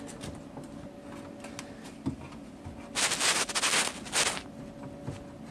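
A grommet and sensor lead being worked by hand in a hole in an incubator's sheet-metal housing: a faint click, then about a second and a half of rubbing and scraping as the grommet is eased loose.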